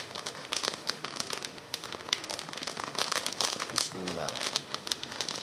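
A crinkly plastic snack packet being handled and squeezed in the hands, giving many quick, irregular crackles throughout. A brief murmur of a voice comes a little past three and a half seconds in.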